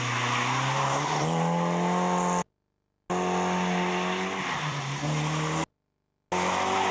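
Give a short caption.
Racing engines revving hard, their pitch swinging up and down through corners, with tyres squealing, in several clips cut together with abrupt short silences between them.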